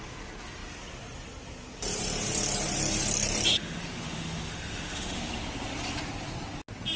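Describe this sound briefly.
Street traffic noise: a steady low rumble of passing vehicles.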